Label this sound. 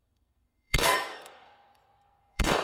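pistol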